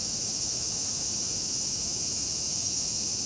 Soundscapes > Nature
Cicadas in Nakameguro, Tokyo
I recorded really loud cicadas around the Meguro River from the window of my office in Nakameguro. You can also hear distant traffic.
cicadas, field-recording, insect, japan, summer, tokyo